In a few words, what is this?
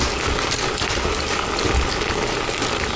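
frying food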